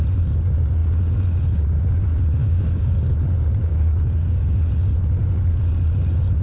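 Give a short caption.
Metal lathe running while it turns an aluminum tube, in footage sped up eightfold.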